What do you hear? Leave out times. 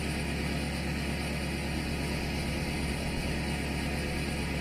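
2012 LML Duramax 6.6-litre V8 turbodiesel idling through a 5-inch straight pipe into an 8-inch axle-dump tip, with no muffler. The drone holds a steady, even pitch with no revs.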